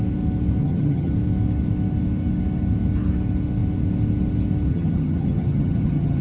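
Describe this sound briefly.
Airbus A330-900neo's Rolls-Royce Trent 7000 turbofan engines heard from inside the cabin at climb power just after takeoff: a loud, steady rumble with several steady hums over it.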